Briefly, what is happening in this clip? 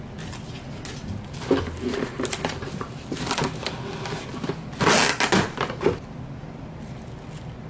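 Plastic cling wrap rustling and crinkling as it is pulled out, torn off and folded around a rice cake, with a few light clicks and knocks on the tabletop.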